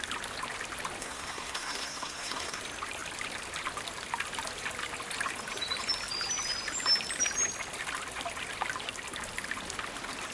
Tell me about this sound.
Texture of Water
A close perspective of a flowing stream with some birds in the background.
Australia, nature